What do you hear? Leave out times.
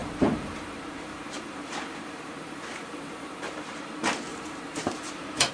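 Scattered knocks and clatter of tools and metal being handled in a workshop.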